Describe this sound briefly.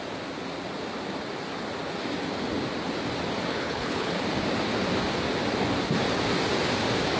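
Cyclone-driven storm surf breaking against a pier and the shore: a continuous rushing wash of waves that swells and eases.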